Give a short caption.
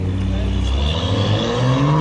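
BMW performance cars pulling away: a low engine rumble.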